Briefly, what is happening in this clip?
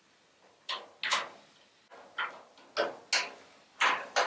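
Irregular clicks and knocks, a couple of dozen of them, as LED T8 tubes are handled and seated into the lamp holders of a sheet-metal fluorescent troffer.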